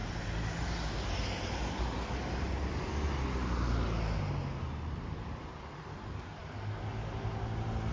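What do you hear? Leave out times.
Road traffic: a steady rumble of passing vehicles.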